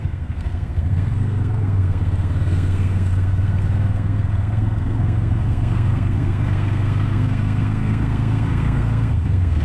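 Small motorcycle engine running steadily under way, with a fast low flutter; it grows louder about half a second in and holds there.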